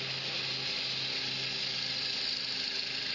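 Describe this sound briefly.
Jacobsen 14 LT garden tractor's engine running steadily while the tractor drives, a loud low hum that wavers slightly in strength.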